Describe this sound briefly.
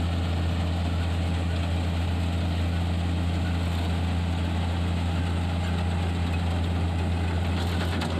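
Tractor-powered combine harvester at work in wheat: the John Deere 5310 tractor's diesel engine runs with a loud, steady low drone, mixed with the noise of the belt-driven header and threshing works.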